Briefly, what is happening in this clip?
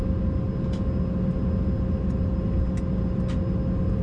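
Steady cabin hum inside an Embraer 190 airliner at the gate, with several held tones and a few faint clicks.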